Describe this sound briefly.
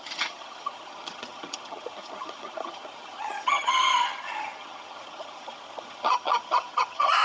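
Chicken clucking and calling in a long, loud run of quick calls that stops abruptly. Before it come light, irregular taps and one short call.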